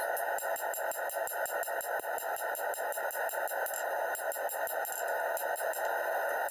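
Hand hammer striking a hot 1070 steel sword blank on an anvil in a rapid run of many blows a second, as the blade is tapered toward the tip.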